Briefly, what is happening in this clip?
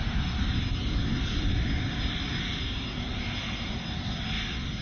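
Gulfstream G450 business jet taxiing, its Rolls-Royce Tay turbofans running at low taxi power. Steady high whine over a low rumble.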